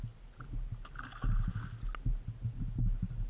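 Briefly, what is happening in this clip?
Water lapping and knocking against a plastic kayak hull, an irregular run of low, muffled thumps.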